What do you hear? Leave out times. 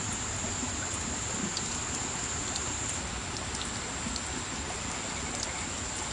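Water drops falling on wet leaves and rock: a steady patter with scattered sharp individual drips, over a steady high-pitched whine.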